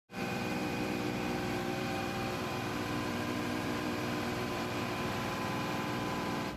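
A ship's general service pump running steadily among engine-room machinery: a loud, even mechanical drone with several held tones, starting suddenly after a moment of silence. Near the end it drops to a quieter, different machine sound.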